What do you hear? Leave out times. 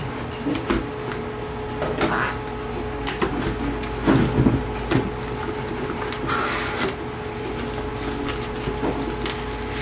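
Cardboard shipping box being opened by hand: irregular knocks and taps of the box on the table, a utility knife scraping through the packing tape, and scratchy rustles as the cardboard flaps are pulled open, over a faint steady hum.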